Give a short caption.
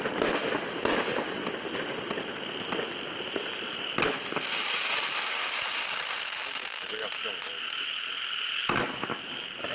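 Starget Crazy Devil 28-shot fireworks cake firing: a rapid series of sharp launch reports and bursts.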